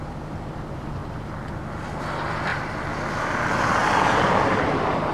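A vehicle passing by: its road noise swells from about one and a half seconds in, peaks a little past the middle and fades again, over a steady low hum.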